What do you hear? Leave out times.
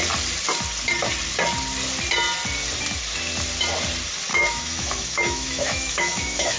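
Chopped onion, garlic and capsicum sizzling in hot oil in an aluminium pan while a metal spoon stirs them, knocking and scraping against the pan in repeated clicks.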